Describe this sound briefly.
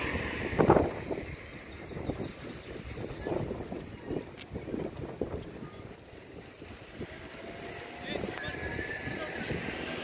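Street ambience: vehicles passing on the road and people's voices, swelling louder a couple of times as traffic goes by.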